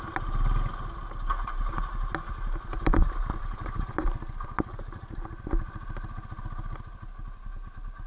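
BMW R90 sidecar outfit's air-cooled boxer twin running, with a string of sharp knocks and rattles as the rig rolls over rough ground, the loudest about two and a half seconds in.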